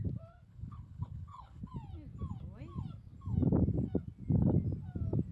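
A six-week-old tricolour basset hound puppy whining in a run of short, high-pitched cries that bend up and down. In the last two seconds a louder, low rumbling noise takes over.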